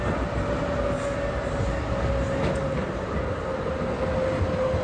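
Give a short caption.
A TFS tram passing close by on its rails, running with a steady rumble and a single whine that drifts slowly lower in pitch.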